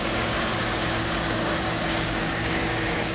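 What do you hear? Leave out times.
Bizon Rekord Z058 combine harvester running steadily while harvesting barley: a loud, continuous engine and threshing-drum drone.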